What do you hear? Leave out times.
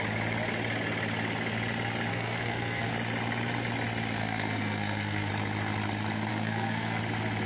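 Mahindra Arjun Novo 605 tractor's four-cylinder diesel engine running steadily while pulling a trolley loaded with sand, with a backhoe loader's diesel engine running as well.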